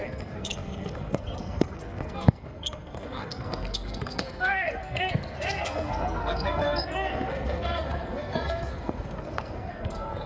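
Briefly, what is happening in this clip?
Players' voices shouting and calling out during a football match, with the sharp thud of the ball being kicked now and then.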